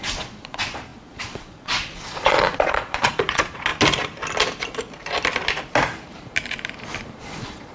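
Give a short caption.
Scattered knocks, clicks and clatters of tools and objects being handled, picked up and set down on a hard surface, coming in bursts.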